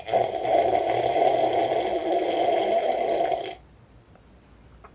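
A person drinking from a glass held up to her mouth, a loud, rough, continuous sound for about three and a half seconds that stops abruptly.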